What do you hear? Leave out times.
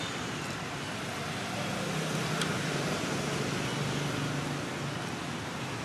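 Street traffic noise from passing motorbikes and cars: a steady, continuous engine hum.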